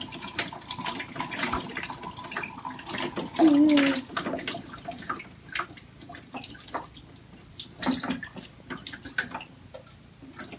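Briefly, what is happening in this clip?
Water poured from a plastic cup trickling, dripping and splashing down the plastic chutes and funnels of a Step2 Waterfall Discovery Wall toy into its basin, in irregular bursts.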